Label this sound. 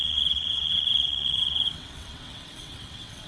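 cricket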